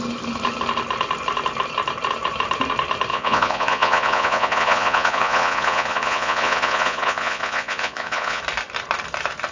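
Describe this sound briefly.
Glass marbles on a carved wooden wave-track marble run.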